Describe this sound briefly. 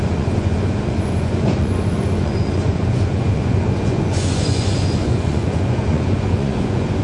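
Cummins ISL9 inline-six diesel engine of a NABI 40-SFW transit bus running steadily.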